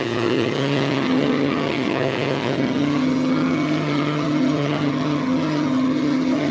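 Kawasaki KLX140 dirt bike's single-cylinder four-stroke engine pulling hard up a sandy hill climb. The revs rise at the start, dip briefly about one and a half seconds in, then hold high and steady, with another short dip near the end.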